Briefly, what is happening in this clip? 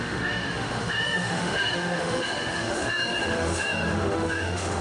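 A MARC commuter train passing.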